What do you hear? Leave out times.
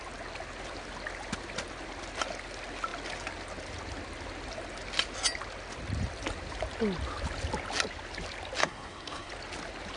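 Shallow stream running over rocks, with scattered sharp clicks and snaps of a cleaver cutting a cabbage head and leaves breaking off.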